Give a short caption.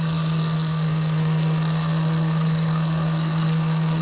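Motorcycle engine running at road speed under way.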